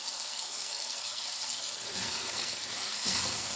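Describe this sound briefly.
Beef curry sizzling in a metal pot while a ladle stirs and scrapes through it in irregular strokes.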